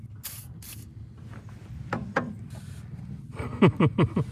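A tight fastener on an outboard motor being unscrewed. There are two short hisses about half a second and half a second in, then a quick run of squeaky scraping strokes near the end.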